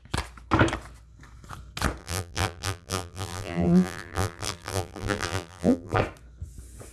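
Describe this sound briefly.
Oracle cards being shuffled by hand.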